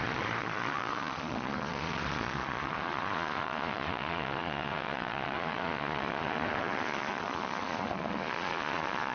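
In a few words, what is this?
traffic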